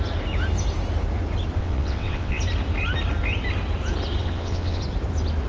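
Several songbirds chirping and calling in short, quick notes, scattered throughout, over a steady low rumble.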